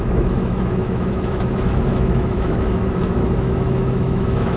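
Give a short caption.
Steady car-cabin noise while driving on a wet road in rain: an even engine drone with a hiss of tyres and rain underneath, heard from inside the car.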